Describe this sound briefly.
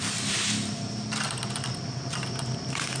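Tiger888 egrek (a hooked sickle blade on a long pole) cutting through an oil palm frond stalk.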